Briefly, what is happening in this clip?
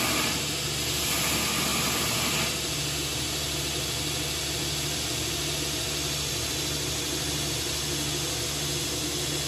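Belt grinder running with a steady motor hum while a steel spear head is pressed against the belt.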